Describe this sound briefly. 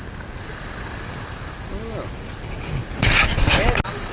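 Open-air beach ambience of wind on the microphone and a low wash of small waves, with faint distant voices.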